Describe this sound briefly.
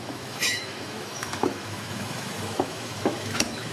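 Cleaver knocking against a thick round wooden chopping block while a snake is cut up: about eight sharp, irregularly spaced strikes, over a low steady hum of street traffic.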